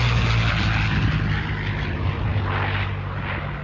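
Curtiss P-40 Warhawk's V-12 piston engine and propeller making a low, close pass. The drone is loudest near the start, then drops in pitch and fades as the fighter goes by.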